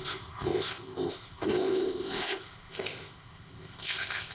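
Water poured from a glass into a simmering pan of tamarind chutney, splashing in two pours, about one and a half seconds in and again near the end, with a wooden spatula moving in the pan.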